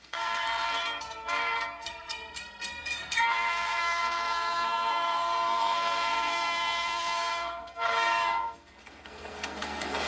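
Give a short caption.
Diesel locomotive air horn sounding for a grade crossing: a few short, broken blasts.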